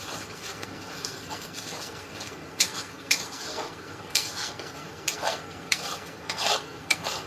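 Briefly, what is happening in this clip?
Metal spatula scraping and stirring thick curry masala around an aluminium kadai in irregular strokes, over a low sizzle of the masala frying in oil.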